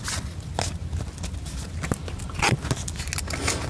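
Trading cards being flipped through by hand: about half a dozen short slides and flicks of card against card, the longest about two and a half seconds in.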